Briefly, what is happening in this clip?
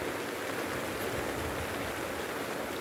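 Steady rushing and splashing of water from a pond surface aerator churning up spray, unbroken and even.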